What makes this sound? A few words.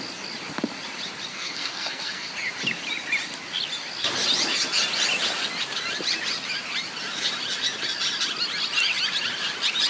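birds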